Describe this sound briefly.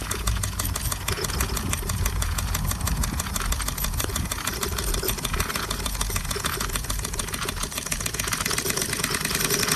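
Wilesco toy steam tractor's small steam engine running fast under steam, giving a rapid, even ticking chuff.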